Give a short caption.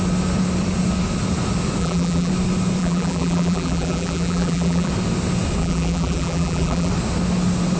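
Electric motors and propellers of a radio-controlled model plane running steadily in flight, heard from its onboard camera.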